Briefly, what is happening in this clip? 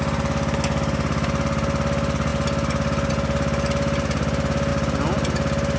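Riding lawn mower's engine running steadily, with a steady high whine above the engine's low drone.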